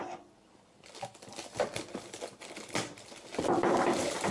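Clear plastic bag crinkling and rustling as hands pull it off a small frequency drive, with a few sharp clicks and knocks from handling the unit; the crinkling is densest in the last second or so.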